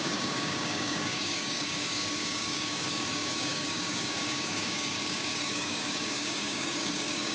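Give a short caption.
Steady, even machine noise: a constant hum with hiss over it and a faint thin whine, with no separate knocks or clatter.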